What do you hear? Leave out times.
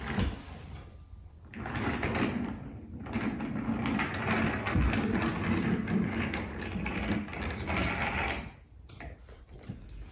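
Plastic toy train set being played with.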